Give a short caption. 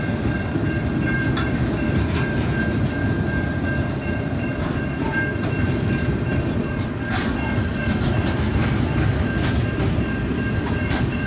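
Freight train's hopper wagons rolling past close by: a steady rumble of wheels on rail, with clicks over the rail joints and a steady high-pitched tone running through it.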